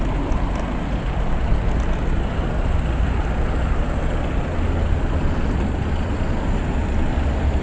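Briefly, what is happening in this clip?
Steady road traffic noise.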